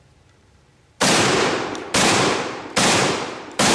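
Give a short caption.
A few faint handling clicks.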